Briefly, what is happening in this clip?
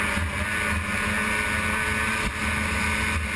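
Racing outboard engine of a stock hydroplane running hard, heard onboard under heavy wind and spray noise.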